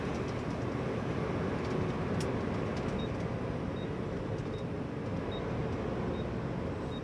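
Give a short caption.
Inside the cab of a Mack garbage truck, its diesel engine runs with steady road and cab noise as the truck drives and turns at low speed.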